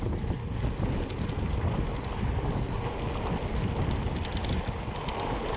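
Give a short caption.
Wind buffeting the microphone of a camera riding along on a mountain bike over a dirt road, with scattered clicks and rattles from the bike and tyres on the rough surface.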